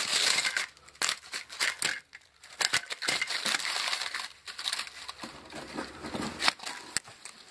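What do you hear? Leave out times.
Copper magnet wire being pulled out of a microwave transformer coil: the strands scrape and rasp against the steel core and the paper insulation crinkles, in irregular scratches and sharp clicks.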